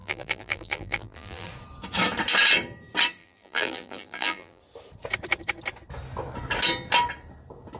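Metal clanks of a jack and jack stand being worked under a truck: a run of quick light clicks, then several sharp metal clanks, some ringing briefly.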